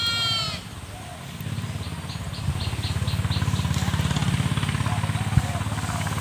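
Two short, high-pitched bleats, one at the start and one near the end. In between, a low rumbling noise runs for several seconds.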